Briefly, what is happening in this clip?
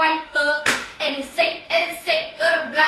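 A voice singing in held, changing notes.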